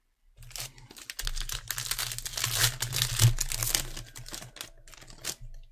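Plastic-foil wrapper of a Panini Prizm Premier League trading-card pack being torn open and crinkled by hand. It makes a dense crackle that starts about half a second in and fades out near the end.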